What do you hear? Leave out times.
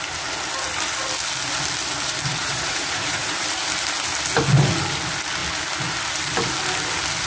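Diced apples in butter and sugar sizzling in a nonstick frying pan on high heat as they caramelise, stirred with a silicone spatula.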